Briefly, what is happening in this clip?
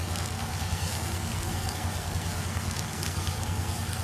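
Meat sizzling on a wire grill over hot charcoal, a steady hiss with scattered small crackles.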